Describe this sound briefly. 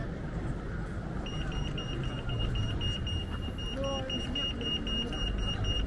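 Pedestrian crossing signal bleeping.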